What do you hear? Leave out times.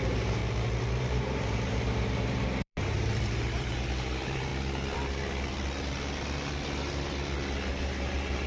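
Eicher 557 and Swaraj 855 tractors' diesel engines running hard and steady under load, pulling against each other in a tractor tug-of-war.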